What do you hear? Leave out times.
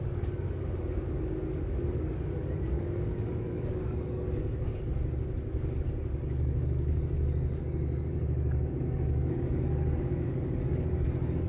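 Cabin sound of a 2022 Nova Bus LFS HEV hybrid-electric city bus under way: a steady low rumble of drivetrain and road.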